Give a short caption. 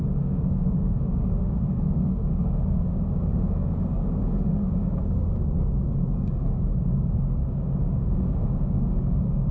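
Car driving at steady speed, heard from inside the cabin: a steady low rumble of tyres on asphalt and engine.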